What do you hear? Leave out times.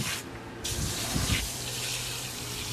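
Hand-pumped manual pressure washer spraying a jet of water that hisses against a concrete gutter.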